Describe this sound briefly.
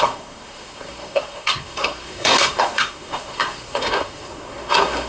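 Scattered footsteps and handling knocks.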